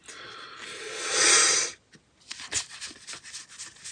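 Magic: The Gathering cards from a freshly opened booster pack sliding against each other in a soft rub about a second in, then light clicks as the cards are fanned apart in the hands.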